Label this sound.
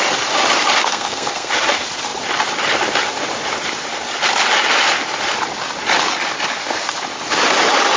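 snowboard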